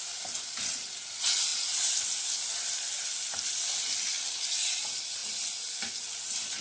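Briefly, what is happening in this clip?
Chicken breast pieces sizzling as they fry in oil in a stainless steel pot, a steady hiss.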